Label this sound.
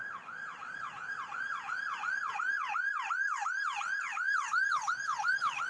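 ambulance siren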